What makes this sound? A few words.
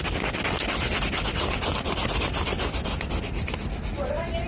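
pencil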